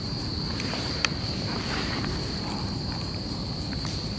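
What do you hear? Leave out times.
Singing insects trilling steadily at one high pitch, with a few faint clicks.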